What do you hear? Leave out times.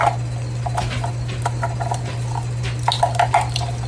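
Kitchen utensils being handled at a counter: scattered light clicks and clinks.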